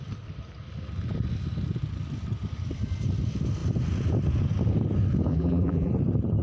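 Strong wind of an approaching dust storm buffeting the microphone with a deep, gusty rumble that grows louder about a second in.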